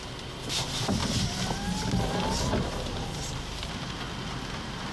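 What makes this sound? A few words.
rain and traffic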